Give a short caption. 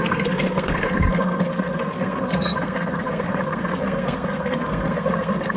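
Chili casserole bubbling steadily in an electric pressure cooker on its sauté setting, over a steady hum. Scattered sharp clinks of a ladle and dishes.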